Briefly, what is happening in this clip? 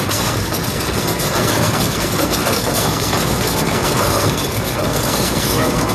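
Rolling noise of a 15-inch-gauge miniature train's passenger cars on the rails, heard from aboard: a steady rumble and rattle with occasional light clicks.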